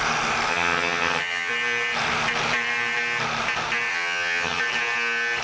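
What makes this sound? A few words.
angle grinder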